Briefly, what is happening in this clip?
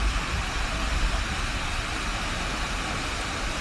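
Steady outdoor background noise: a low rumble under an even hiss.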